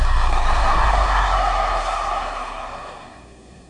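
The close of a live pop concert performance: a deep, steady bass note with a wash of noise above it, fading out over about three seconds to near quiet.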